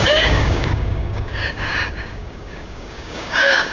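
A woman gasping and breathing hard as she wakes with a start from a nightmare. A short cry comes just at the start, ragged breaths follow, and one sharp, loud gasp comes near the end.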